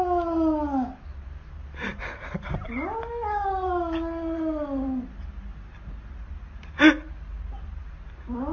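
A domestic cat yowling in three long, drawn-out threat calls, each rising then sagging in pitch, the defensive caterwaul of a cat squaring up to what it takes for a rival. A short noisy rasp comes between the first two calls, and a single sharp burst about seven seconds in is the loudest sound.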